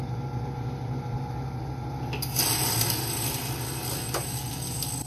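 Benchtop drill press motor running with a steady hum; about two and a half seconds in, the bit bites into an iPhone 5s's Touch ID home button and a grinding, scraping noise starts and keeps going as it cuts through.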